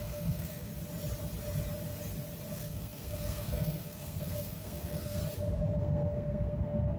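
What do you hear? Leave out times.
Paint booth ventilation running with a steady low rumble and hum, while a compressed-air spray gun laying on clear coat hisses on and off.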